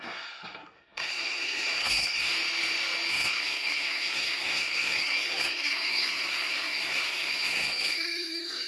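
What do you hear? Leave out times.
Cordless drill running at steady speed, its spinning attachment scraping old door-felt residue off the metal rim of a clothes dryer drum.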